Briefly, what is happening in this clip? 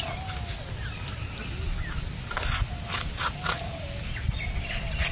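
A large knife cutting through a green bell pepper held in the hand: a few short crisp cuts and snaps. Faint bird calls in the background.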